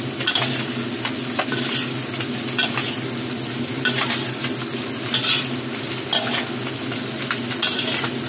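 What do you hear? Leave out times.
Oil sizzling steadily under food frying in a pan, while a utensil stirs and tosses cabbage and pork, clicking and scraping against the pan at uneven intervals.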